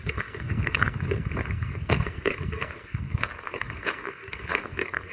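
Footsteps crunching on a gravel trail at a walking pace, about two steps a second, over a low rumble of a hand-held phone's microphone being jostled.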